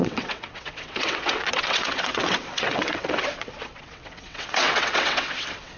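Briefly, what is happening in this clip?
Objects being handled: soft rustling with a string of short, sharp knocks and clacks.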